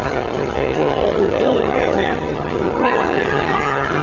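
Indistinct chatter: several voices talking at once, none clear enough to make out words, with one voice coming up louder about three seconds in.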